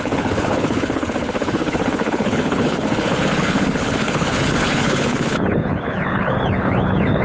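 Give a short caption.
Ka-52 coaxial-rotor attack helicopters running on the ground and flying past, giving steady rotor and turbine noise.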